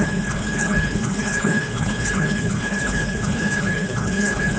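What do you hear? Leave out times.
Acrylic laser engraving machine raster-engraving: the laser head's stepper-motor drive shuttles rapidly back and forth, making a steady high whine over fast, regular ticking at each pass, with a low machine hum underneath.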